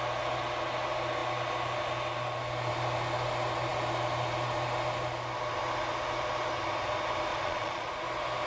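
Ender 3 3D printer running during a print, its cooling fans giving a steady whirring hum with a constant low drone and a few fixed higher tones.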